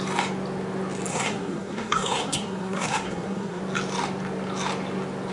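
A person chewing a mouthful of raw red onion, with short crisp crunches about every half second to second.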